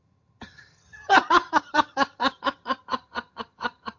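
A woman laughing hard: a fast, even run of loud 'ha' bursts, about five a second, starting after a breathy onset a little over a second in.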